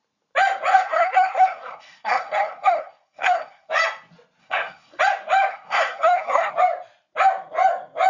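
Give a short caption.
A pet dog barking repeatedly in quick runs at a monkey puppet she dislikes.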